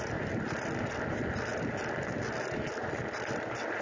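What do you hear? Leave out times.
Bicycle riding along a street: steady rush of tyres rolling on pavement and air moving past.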